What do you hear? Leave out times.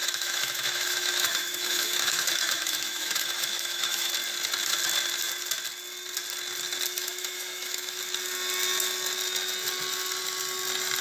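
Small electric blade grinder running steadily, chopping dried orange peel into powder.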